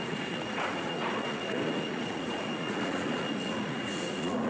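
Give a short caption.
Room noise of a large hall with a steady, thin high-pitched whine.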